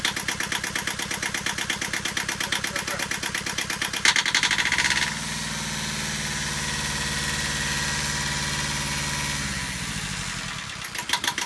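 Small inboard marine engine in a yacht's engine bay idling with an even pulsing beat. About four seconds in it is revved up to a steady, higher run for about five seconds, then drops back to idle.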